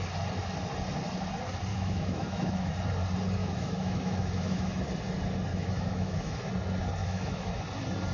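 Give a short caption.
Kubota rice combine harvester's diesel engine running steadily under load as it cuts rice, a constant low hum.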